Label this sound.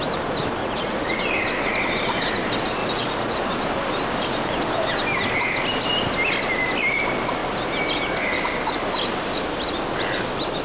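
duckling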